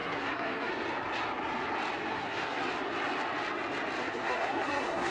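F-16 fighter jet's engine running at high power as it flies overhead: a steady, dense rushing jet noise that grows slightly louder near the end.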